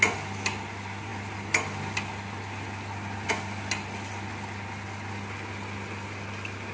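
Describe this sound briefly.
Bamboo satay-skewer machine's electric motor running with a steady hum.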